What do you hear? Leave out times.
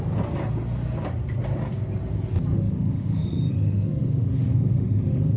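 Motor traffic running close by.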